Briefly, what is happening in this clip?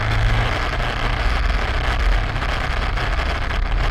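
Quad bike engine running as the machine drives steadily along a rough grassy track, with a constant rushing noise over a low rumble.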